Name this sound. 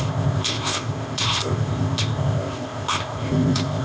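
vegetable peeler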